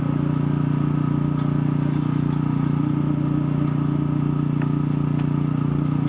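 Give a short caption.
Steady engine drone of concrete-pouring machinery running without a break, with a few light scrapes and knocks of hoes working wet concrete.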